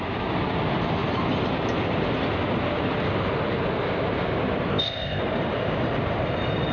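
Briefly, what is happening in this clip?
Express train pulling out of a station behind a WAP-4 electric locomotive, its coaches rolling past with a steady rumble and clatter of wheels on rail joints.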